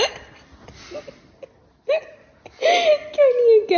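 A woman's stifled, high-pitched laughter: a short squeak just after the start, then a longer laugh about three seconds in that falls in pitch.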